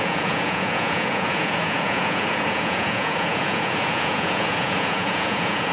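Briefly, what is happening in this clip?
Waterfall pouring into a rock pool.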